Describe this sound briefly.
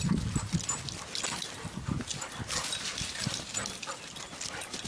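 Black Labrador and springer spaniel puppies playing and running on grass: dog sounds among irregular thumps and scuffles.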